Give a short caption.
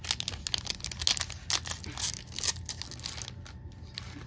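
A Topps baseball card pack's wrapper being torn open by hand.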